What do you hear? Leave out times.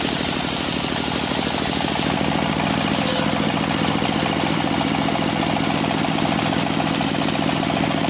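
Circular saw bench ripping planks of African wood (kayu afrika) lengthwise, with its drive running steadily.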